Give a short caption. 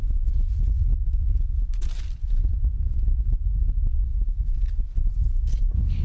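Wind buffeting the microphone as a heavy low rumble, with scattered crackles and rustles of dry brush and footsteps underneath.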